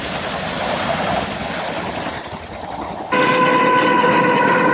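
A steady rush of helicopter noise from a low-flying CH-47 Chinook tandem-rotor helicopter. About three seconds in, this cuts to a Pacific National diesel freight locomotive's air horn sounding one long, loud blast.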